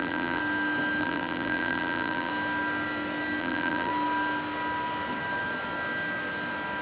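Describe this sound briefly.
Long-bar induction hardening and tempering line running: a steady high-pitched whine of several held tones over an even mechanical hum.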